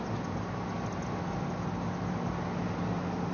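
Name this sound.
background hum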